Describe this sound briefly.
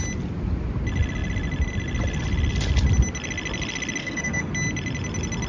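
Wind rumbling on the microphone.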